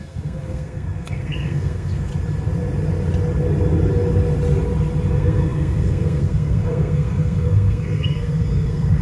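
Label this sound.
rumble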